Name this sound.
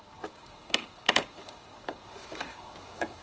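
wire handling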